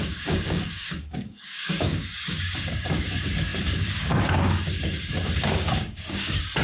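LEGO Technic rover's plastic wheel clusters knocking and scraping on wooden planks as it climbs a stepped stack, an irregular clatter of knocks and rubs. The clatter breaks off briefly about a second in, and the loudest knocks come a little past halfway.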